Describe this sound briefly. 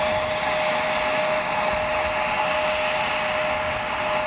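Embraer E175 jet's two GE CF34-8E turbofans at taxi idle: a steady whine with one strong held tone over an even hiss.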